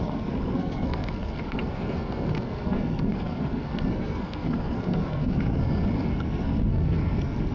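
Rain falling steadily, with scattered sharp ticks of drops landing close by over a low rumble.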